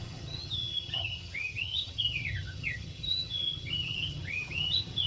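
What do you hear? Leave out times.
Songbird singing.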